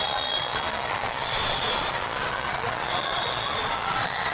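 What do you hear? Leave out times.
Hubbub of a busy multi-court volleyball hall: many overlapping voices of players and spectators, with volleyballs being hit and bouncing, and short high-pitched squeaks now and then.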